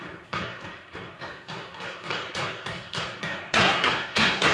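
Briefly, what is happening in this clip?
Folklorico zapateado.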